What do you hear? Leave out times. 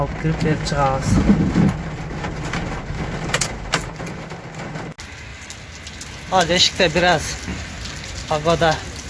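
Steady rain falling, heard under a man's talking.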